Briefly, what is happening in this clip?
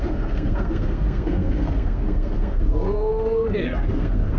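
Steady low rumble of a moving sleeper train, heard from inside the carriage.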